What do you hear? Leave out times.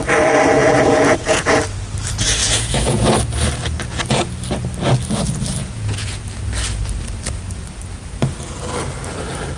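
Scratchy rustling and scraping close to the microphone as a tabby cat shifts about.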